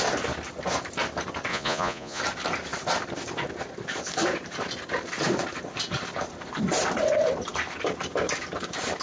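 A litter of Rhodesian Ridgeback puppies feeding from a shared steel pan, faint and busy with many short clicks and smacks of licking and eating. A few brief puppy vocal sounds come through, the clearest about seven seconds in.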